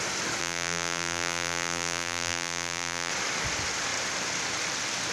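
Heavy monsoon rain falling, a dense, steady hiss.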